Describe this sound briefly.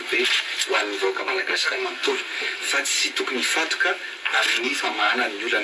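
A man speaking steadily, his voice thin and without bass.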